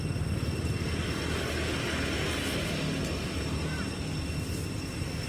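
Steady low rumble of a motor vehicle on the road, swelling slightly in the middle. A short high bird chirp comes about three and a half seconds in.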